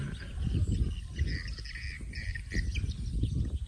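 A bird gives a quick series of four or five short, high chirps in the middle, over a continuous low rumble of wind buffeting the microphone in an open field.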